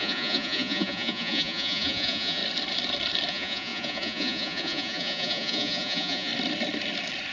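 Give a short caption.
An LDE2100 (060-DA) diesel-electric locomotive's Sulzer diesel engine, heard from a distance as it hauls a freight train slowly through the yard. It is a steady running hum with a faint held whine.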